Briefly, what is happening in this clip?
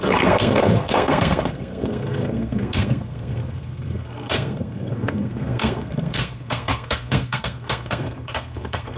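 Two Beyblade Burst tops, Dusk Balkesh and Right Artemis, spinning in a plastic stadium. They make a scraping whir broken by rapid clacking as they strike each other and the stadium wall. The clacking comes in dense flurries.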